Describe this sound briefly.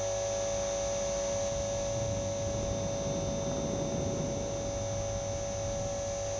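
Electric motor and drive gears of an Align T-Rex 470L RC helicopter in flight, giving a steady high whine over rotor noise, picked up by a camera mounted on the helicopter itself.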